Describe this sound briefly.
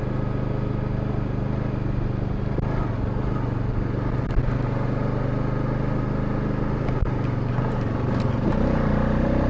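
Honda Rubicon ATV's single-cylinder four-stroke engine running as it drives along a dirt trail, heard from the riding position.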